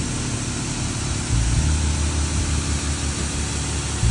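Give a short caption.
Automated rug-washing machine running: a steady hiss of water spraying from its row of nozzles onto a rug, over the low hum of the machine, which shifts in pitch a few times.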